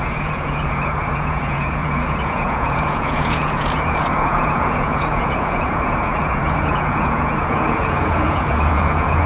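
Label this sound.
ambience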